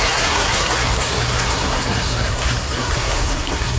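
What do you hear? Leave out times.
Steady rushing outdoor noise of wind on the microphone and sea water washing, with no distinct events.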